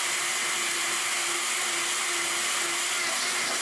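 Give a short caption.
Countertop blender running at speed, blending a mix of frozen foods and water.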